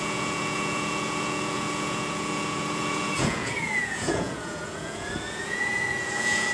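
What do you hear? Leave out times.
Front-loader garbage truck's engine held at raised revs to drive the hydraulics, with a steady hydraulic whine.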